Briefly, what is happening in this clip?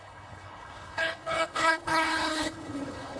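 Hadley H02000FD air horn on a Freightliner 108SD truck sounding three short blasts and a longer fourth one, all on one tone. The horn sounds over the steady noise of the passing truck and traffic.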